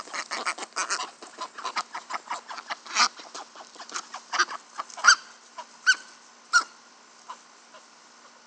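Young Cayuga and Ancona ducks quacking: a quick run of short, chattering quacks for about five seconds, then three louder single calls about two-thirds of a second apart, and after that only a few faint ones.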